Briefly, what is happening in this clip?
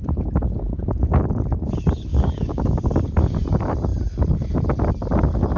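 Wind buffeting the microphone, with water slapping against a small boat's hull.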